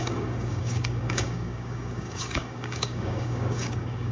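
Trading cards being slid and flipped by hand one behind another: a soft scraping rustle with a few sharp card clicks, the loudest about two and a half seconds in, over a steady low hum.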